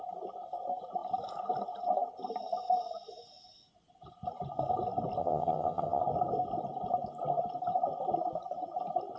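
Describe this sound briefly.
Scuba diver breathing underwater through a regulator: two long breath cycles of rumbling, bubbling regulator noise, each ending in a short, higher hiss.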